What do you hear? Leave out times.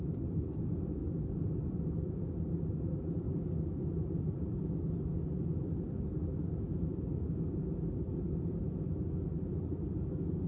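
Steady low roar in the passenger cabin of an Airbus A321-231 in flight: engine and airflow noise from its IAE V2500 turbofans, unchanging throughout.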